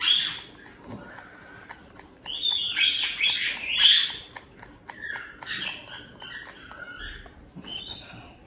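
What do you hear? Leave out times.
White-bellied caique chick's begging calls during hand-feeding.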